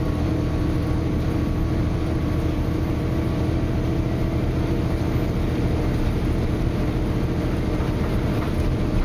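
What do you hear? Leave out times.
NovaBus LFX transit bus with its Cummins ISL9 diesel engine running steadily under way, heard from inside the passenger cabin along with road noise.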